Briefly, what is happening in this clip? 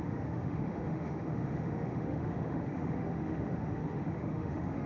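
Steady cabin noise of an Airbus A319 in flight, heard by the wing: the turbofan engines and rushing air make an even low rumble with a faint steady hum on top, during the approach.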